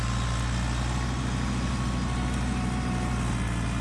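Kubota LX2610 compact tractor's three-cylinder diesel engine running steadily under load as it passes, driving its front snowblower while its rear blade pushes snow.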